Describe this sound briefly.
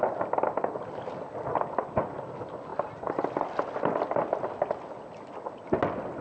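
Fireworks display: a dense crackling and popping of bursting shells.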